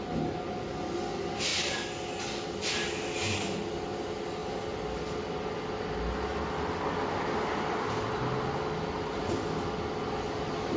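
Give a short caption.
City bus in motion, heard from inside the cabin: a steady drive hum and road noise.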